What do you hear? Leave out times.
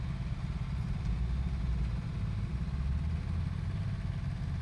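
Heavy-haulage truck diesel engines running in a low, steady drone as a long multi-axle abnormal-load trailer moves past.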